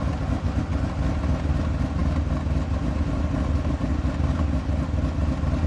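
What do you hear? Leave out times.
Carbureted Chevy 350 small-block V8 of a 1974 Corvette Stingray idling steadily.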